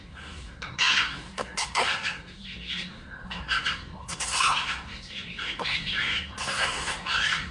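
Green-cheeked conure chattering and squawking in short bursts, with chirps that glide up and down in pitch and a run of quick wavering jabber near the end.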